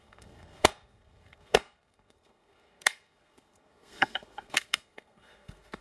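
Hatchet chopping into a dense firewood log on a chopping block: four sharp blows about a second apart. A quick cluster of lighter wooden knocks follows as the split pieces come apart.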